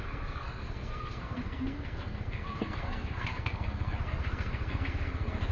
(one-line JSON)
{"title": "晴光市場, Taipei City - soundwalk", "date": "2014-02-10 15:22:00", "description": "Walking through the markets and bazaars, Clammy cloudy, Binaural recordings, Zoom H4n+ Soundman OKM II", "latitude": "25.06", "longitude": "121.52", "timezone": "Asia/Taipei"}